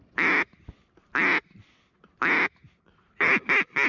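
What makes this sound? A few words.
duck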